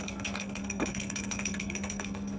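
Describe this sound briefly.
A metal spoon clinking rapidly against a drinking glass while stirring a drink, with a ringing glass tone.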